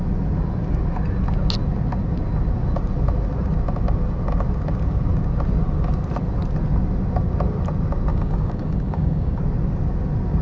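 Steady low background rumble with faint scattered clicks and ticks, and one sharper click about one and a half seconds in.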